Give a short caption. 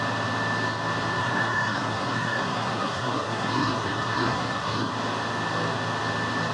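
Tormach 770MX CNC mill's spindle running with an end mill roughing an aluminum workpiece on a rotary fourth axis, flood coolant spraying over it. A steady high whine sits over a constant hiss and low hum.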